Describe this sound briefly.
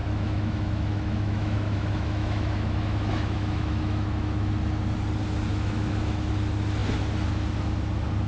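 Steady engine drone of a 1997 Albin 34 motor yacht under way, with rushing wake water and wind on the microphone.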